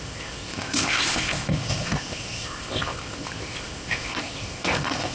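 A plastic bucket and its lid being handled: a short rustle about half a second in, then a few sharp plastic clicks about four to four and a half seconds in.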